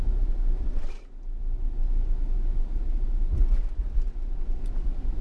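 A camper van driving on a wet road, heard from inside the cab: a steady low rumble of engine and road noise with the hiss of tyres on the wet surface, dipping briefly about half a second in.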